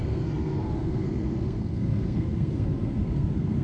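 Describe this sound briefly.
Cabin noise of a Boeing 777 climbing after take-off: a steady low rumble of its jet engines and the airflow, growing slightly louder.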